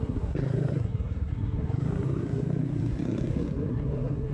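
A motorcycle engine running close by, a steady low pulsing hum whose pitch shifts a little, with some light clatter.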